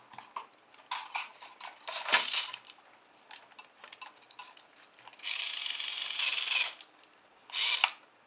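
Small electric drive motor of a toy RC car whirring as it spins the wheels, once for about a second and a half and again briefly about a second later, among clicks and handling of the plastic chassis. The car is powered through corroded battery contacts.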